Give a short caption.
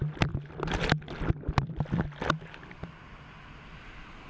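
Sea water splashing and sloshing over a waterproof action camera in the surf.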